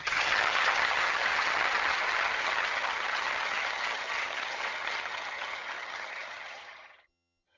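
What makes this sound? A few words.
applause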